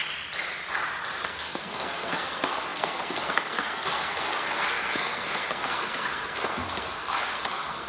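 Congregation applauding: dense clapping that starts right at the end of the eulogy, holds steady for several seconds and dies away near the end.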